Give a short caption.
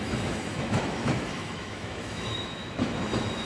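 Toyama Chiho Railway 14760-series electric train pulling away, its motor whine rising in pitch as it gathers speed over the rumble and clatter of the wheels.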